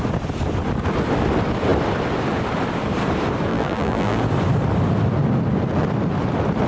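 Gusty wind buffeting the microphone ahead of a summer thunderstorm, over the wash of small waves breaking on a sandy beach.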